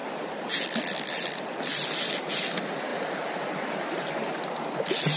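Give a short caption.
Spinning reel whirring in a dozen or so short, irregular bursts as a hooked trout is played on a freshly tightened drag, over the steady rush of a flowing stream.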